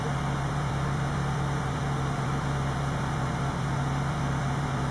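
An engine running steadily: a constant low hum with a wider rushing noise over it, unchanging throughout.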